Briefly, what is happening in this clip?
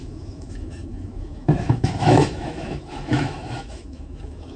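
Hands handling and taking apart a string trimmer head: scattered sharp plastic and metal clicks and knocks.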